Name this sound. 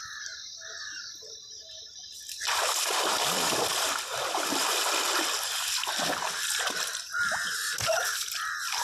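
water splashing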